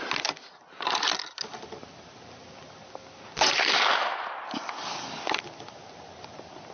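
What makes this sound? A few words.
rifle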